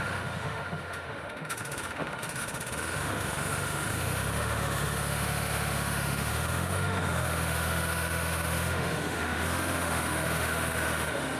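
Eicher 480 tractor's diesel engine running while the tractor is stuck in mud and straining to climb a bank. It revs up and is held under load about three and a half seconds in, eases briefly once, and drops back near the end.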